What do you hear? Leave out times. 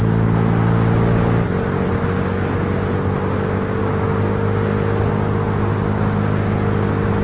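Yamaha Lagenda 115fi's single-cylinder four-stroke engine running under way, its pitch stepping up and down several times with brief dips as the rider changes gear and throttle, over steady wind and road noise.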